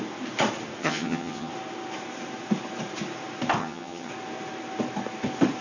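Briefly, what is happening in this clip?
Walker hound puppy playing with a broom on a vinyl floor: broom bristles scraping and sweeping, paws scrabbling, with a few sharp knocks.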